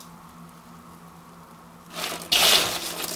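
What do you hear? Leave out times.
Chex cereal coated in melted chocolate being stirred and tossed with a spatula in a large stainless steel mixing bowl.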